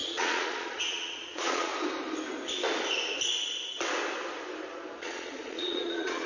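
Shuttlecock struck back and forth by badminton rackets in a doubles rally, about one sharp hit a second, echoing in a large hall, with short high squeaks of shoes on the court floor between shots.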